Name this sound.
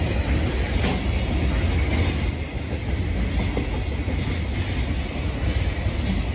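freight train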